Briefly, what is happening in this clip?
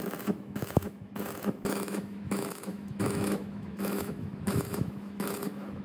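Stick arc welding on steel.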